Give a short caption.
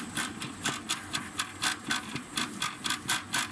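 Pellet press running, pushing poultry farm waste through its 8 mm pellet die: a steady machine drone with a fast, regular clacking beat.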